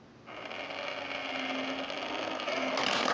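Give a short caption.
Battery-powered 'stealing cat' coin bank.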